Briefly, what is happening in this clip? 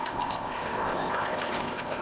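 Freightliner Cascadia truck running, a steady rumble and hum with a few short clicks and rattles.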